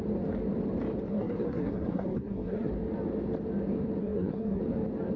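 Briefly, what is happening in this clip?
Cabin noise inside an Airbus A320neo taxiing: a steady hum from its CFM LEAP-1A engines at low power, with two steady tones over a low rumble from the wheels rolling on the taxiway.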